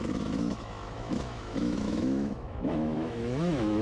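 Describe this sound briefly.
Yamaha YZ motocross bike's engine revving up and down as it is ridden, the pitch rising and falling with each twist of the throttle.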